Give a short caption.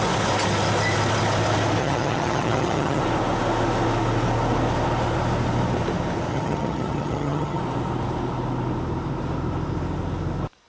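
Drewry diesel shunter running steadily as it comes slowly closer and passes.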